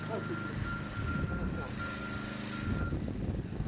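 A single steady tone from the amateur radio transceiver, keyed on and off in stretches of about a second, over a steady low hum.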